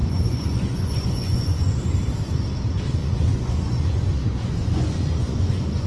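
Freight train of covered BCNHL box wagons rolling past close by: a steady rumble of steel wheels on rail, with faint high-pitched wheel squeal over it.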